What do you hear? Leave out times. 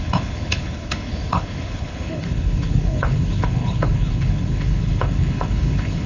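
Knife chopping leafy greens on a small wooden cutting board.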